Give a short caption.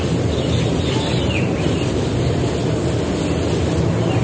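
Steady outdoor background noise, mostly a low rumble, with faint bird chirps now and then.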